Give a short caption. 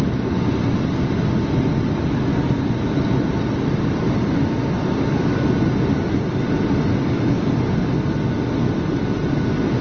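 Boeing 757-200 cabin noise on approach with landing gear and flaps extended.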